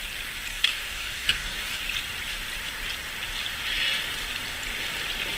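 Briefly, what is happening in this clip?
Small waves lapping and splashing against a kayak hull and a concrete bridge piling, a steady hiss of water with scattered small splashes.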